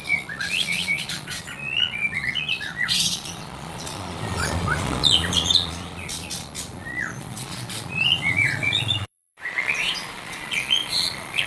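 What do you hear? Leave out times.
Caged songbirds singing: quick runs of short chirps and whistled notes over a low rumble.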